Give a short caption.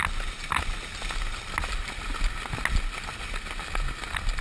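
Horses cantering through shallow surf, heard through a GoPro's housing: a steady muffled hiss of wind and water with sharp knocks from the horse's stride.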